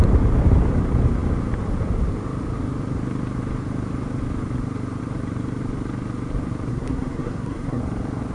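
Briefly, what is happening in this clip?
Husaberg FE 570 dirt bike's single-cylinder four-stroke engine running under the rider, heard from a helmet camera.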